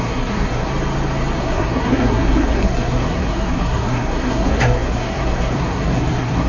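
Heavy diesel truck engine idling steadily in a low hum, with one short sharp metallic knock about four and a half seconds in.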